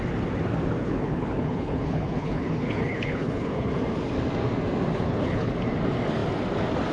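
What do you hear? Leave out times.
Ocean waves surging and washing over the rocks of a jetty: a steady rushing noise, with wind on the microphone.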